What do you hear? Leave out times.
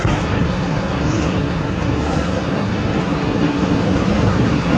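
Single-deck bus's diesel engine idling steadily at a stand, a low moany hum.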